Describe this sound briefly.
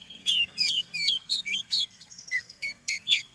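Oriental magpie-robins (kacer) singing, several birds' songs combined: a dense, rapid run of high whistles, chatters and trills.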